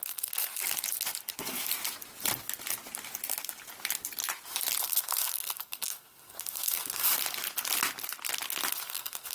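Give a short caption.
Plastic mailer bag being cut open with scissors and its plastic inner wrapping pulled out by hand: continuous, irregular crinkling and rustling of plastic, with sharp crackles and some tearing.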